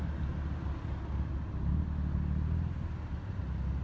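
Lamborghini Huracán's V10 engine cruising on the road: a steady low drone over tyre and road noise, swelling slightly about two seconds in.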